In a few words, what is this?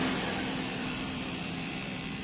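vehicle engine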